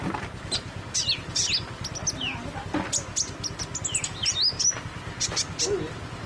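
Songbird calling in quick irregular clusters of high, thin chirps and short down-slurred whistles, over a faint steady low hum.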